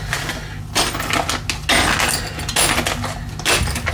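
Small plastic zip bags of red aluminium RC upgrade parts being picked up and handled: the plastic crinkles and the metal parts click against each other about four times.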